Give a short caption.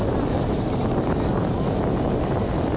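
Wind buffeting a moving GoPro's microphone: a steady low rumble of noise.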